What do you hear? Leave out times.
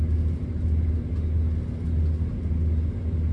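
Steady low drone heard inside a Class 170 Turbostar diesel multiple unit, from its underfloor diesel engine running, with a slight regular pulsing.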